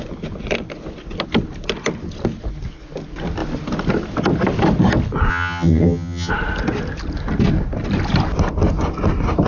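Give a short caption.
Repeated knocks, clunks and rattles of homemade plastic-pipe stabilizer arms being fitted into brackets on a plastic Pelican kayak's hull and pinned in place with metal pins.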